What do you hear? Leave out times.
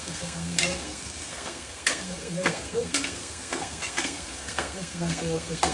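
Food sizzling in a frying pan while a metal utensil stirs and scrapes it.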